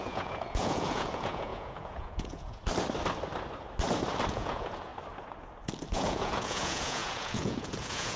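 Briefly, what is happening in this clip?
Comet Rockstar (Airwolf) 12-shot crackling firework battery firing.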